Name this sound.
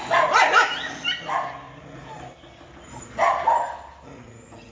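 dog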